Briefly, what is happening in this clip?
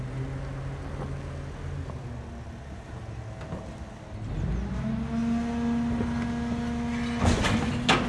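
Garbage truck engine running at a low, steady idle.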